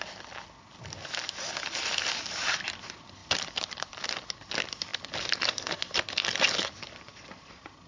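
Clear plastic packaging bag crinkling irregularly as it is handled, dying away about six and a half seconds in.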